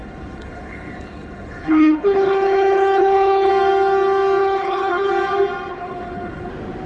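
WAP4 electric locomotive sounding its horn: a short blip about one and a half seconds in, then one long steady blast of about three and a half seconds.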